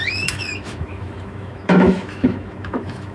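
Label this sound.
metal tools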